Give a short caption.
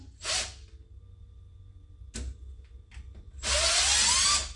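Cordless drill with a Torx bit backing out the screws of a VCT cam phaser unit held in a vise.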